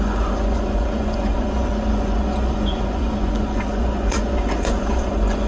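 A plastic DVD case clicks twice near the end as it is handled and snapped shut, over a steady mechanical hum in the room.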